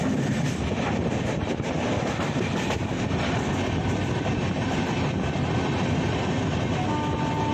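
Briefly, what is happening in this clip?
Passenger express train running along the track: a steady rumble and clatter of coaches and wheels over the rails, with faint thin whines coming and going.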